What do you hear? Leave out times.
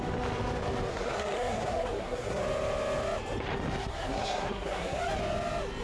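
Brushless motors and propellers of a 210-size FPV racing quadcopter whining, heard from the onboard camera with wind rush. The pitch rises and falls repeatedly as the throttle is worked through flips and climbs.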